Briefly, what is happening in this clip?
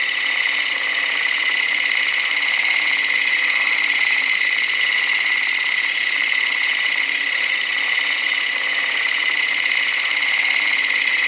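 Film projector running with a steady mechanical whir and a constant high whine.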